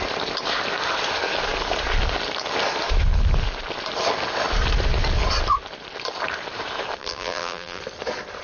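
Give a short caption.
Thick chicken curry bubbling and sizzling in an open metal pot while it is stirred with a metal spoon, with a few low thumps.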